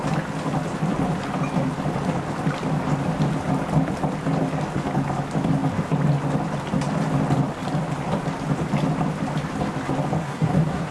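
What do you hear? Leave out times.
Heavy typhoon rain falling steadily onto flooded ground and leaves, splashing into standing water with a loud, dense patter of drops.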